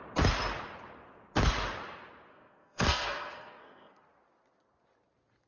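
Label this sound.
rifle gunshot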